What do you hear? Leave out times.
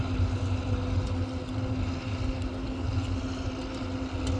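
An engine running steadily, with a low rumble and a held hum that drifts only slightly in pitch.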